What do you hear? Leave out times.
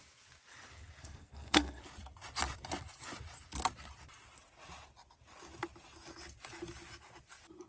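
Close-up handwork sounds of fitting thin wooden strips around a window pane: irregular taps, clicks and scrapes of wood against the frame and glass.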